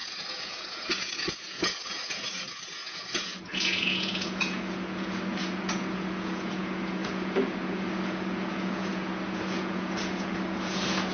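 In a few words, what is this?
welder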